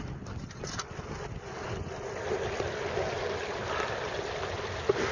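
Outdoor wind buffeting the microphone, with a steady low hum running underneath and a few faint knocks.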